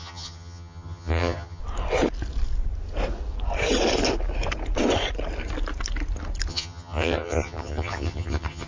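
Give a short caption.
Chopsticks and a wooden spoon stirring and scraping through a saucy dish of braised eggplant and glass noodles in a glass bowl, in irregular bursts of wet scraping. A steady low hum runs underneath.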